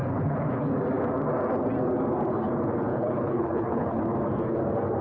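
F-35A Lightning II in flight, its single afterburning turbofan making a loud, steady jet rumble.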